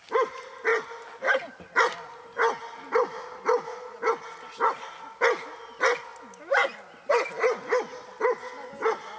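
A large dog barking over and over, about two sharp barks a second, with a few quicker barks in the middle; eager, worked-up barking from a very keen dog held back from the water.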